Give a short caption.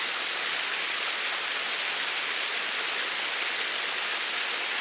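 Stream water running: a steady, even rush of water with a hissing character and no distinct splashes.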